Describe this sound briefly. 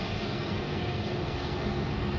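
Airbus A321's twin jet engines running at low taxi power as the airliner taxis past after landing: a steady rushing roar with a high whine.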